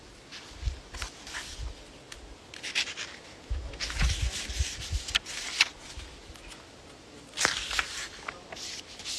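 Paper rustling as sheets or book pages are handled, in short scattered bursts with small clicks and soft low bumps.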